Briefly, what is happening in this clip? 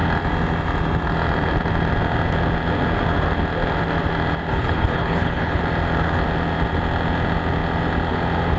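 Honda Bros single-cylinder four-stroke trail motorcycle engine running steadily under way.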